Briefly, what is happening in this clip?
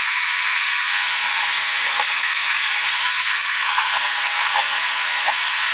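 Myford Super 7 lathe running while the tool takes a very fine cut on a brass part, heard as a steady hiss with a few light clicks.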